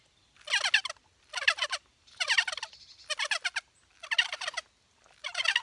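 Water being sucked through the mouthpiece of a LifeStraw filter water bottle: a run of short sputtering slurps, about one a second, the last one longer.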